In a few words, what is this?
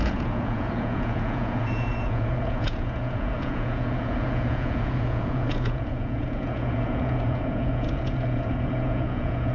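street traffic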